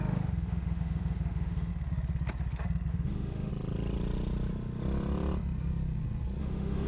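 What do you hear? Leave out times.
Honda Monkey's small single-cylinder four-stroke engine through a Takegawa Z-style aftermarket muffler, revving up and easing off repeatedly as the mini-bike rides along and past.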